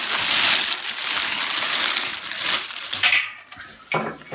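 Clear plastic wrapping crinkling as it is pulled off a coil of flexible ducting, a continuous rustle for about three seconds, then a few short, sharper rustles near the end.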